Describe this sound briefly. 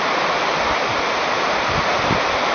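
Steady rushing of river rapids.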